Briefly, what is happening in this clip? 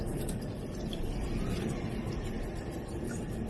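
Kitchen tap running into a bowl of water in a steel sink, splashing over hands as they peel the skin off a young cuttlefish in the stream.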